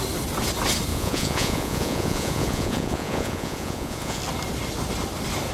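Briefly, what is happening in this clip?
Darjeeling Himalayan Railway 2 ft narrow-gauge passenger train running along the track, heard from a carriage window: a steady rumble with the wheels clicking over the rail joints now and then.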